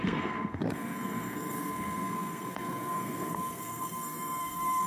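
Automatic car wash heard from inside the car: two loud bursts of water spray hit the windshield in the first second. After that comes a steady hiss of the wash machinery with a constant whine, and two sharp clicks a little past the middle.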